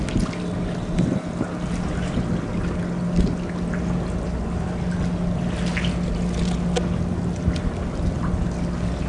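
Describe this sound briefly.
Harbour water lapping and trickling against a concrete quay wall and a moored steel boat's hull, under a steady low hum and a few faint clicks.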